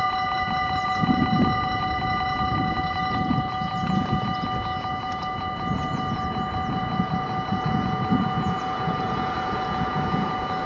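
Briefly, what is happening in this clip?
Level-crossing warning bells ringing steadily with a fast repeating beat.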